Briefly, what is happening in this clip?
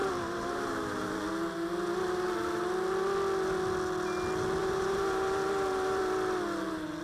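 Four Tiger Motors MT1306-10 3100kv brushless motors spinning GemFam 5x3 two-blade props on a mini quadcopter, heard from the onboard camera as a high whine whose pitch wavers up and down with the throttle. The owner says the motor bearings are getting really bad.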